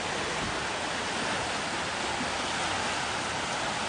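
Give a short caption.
A swollen creek in high water rushing and churning past, a steady noisy rush of flowing water.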